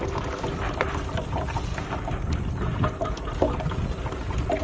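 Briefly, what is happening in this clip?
Blended pomegranate juice pouring from a blender jar and trickling through a steel mesh strainer into a large metal pot. A steel spoon scrapes and presses the pulp in the strainer, making many small clicks and scrapes.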